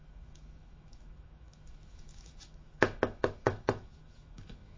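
Five quick knocks against a tabletop in under a second, about three seconds in, amid light clicking of trading cards and plastic card holders being handled.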